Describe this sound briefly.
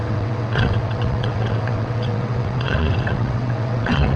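Scattered light clicks and knocks of metal tool parts being handled as a manual mini tire changer is put back together on a wheel rim: a cone fitted onto the threaded centre shaft and the mount bar set in place. A steady low hum runs underneath.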